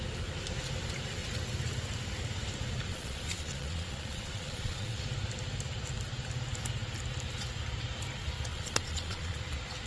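Steady low rumble of wind buffeting the microphone, with a few faint scattered clicks from a long-tailed macaque chewing mango at close range.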